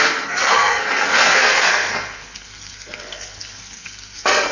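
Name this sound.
frying food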